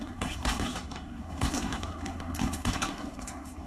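Boxing gloves punching an Everlast heavy bag: about six or seven sharp hits in irregular clusters, the hardest about half a second and one and a half seconds in.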